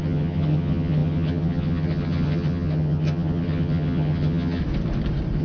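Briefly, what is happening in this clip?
Plow truck's engine running under a steady low rumble of driving on a snowy road.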